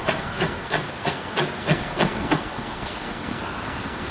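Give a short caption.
GWR 6400-class 0-6-0 pannier tank locomotive 6430 working.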